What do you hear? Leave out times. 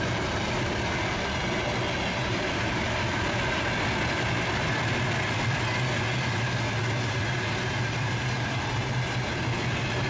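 Freight train rolling past with a steady, unbroken rumble of wagon wheels on the rails.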